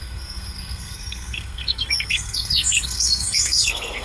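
Small songbirds singing, a quick run of many high chirping notes that starts about a third of the way in and stops short near the end.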